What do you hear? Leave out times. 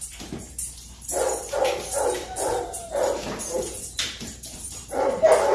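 Labrador retriever whining and whimpering in a series of short pitched cries.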